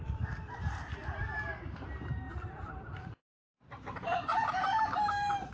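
Rooster crowing: a fainter crow about half a second in, then, after a half-second dropout, a loud close crow lasting over a second.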